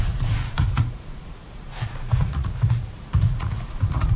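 Keys on a computer keyboard being typed in short runs of a few keystrokes with brief pauses between them, as a terminal command is entered.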